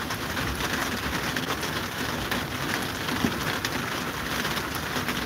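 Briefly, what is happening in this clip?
Several cats licking and lapping lickable treat paste from squeeze tubes: a faint, steady patter of small wet clicks.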